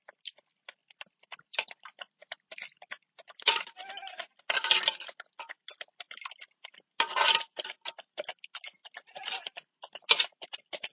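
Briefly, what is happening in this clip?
A dog lapping a milky gruel from a steel bowl.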